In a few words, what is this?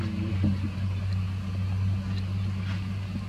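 engine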